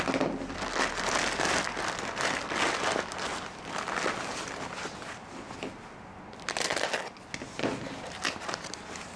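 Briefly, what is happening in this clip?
Plastic mailing bag and foam packing wrap crinkling and rustling in irregular bursts as a parcel is opened and its contents unwrapped by hand.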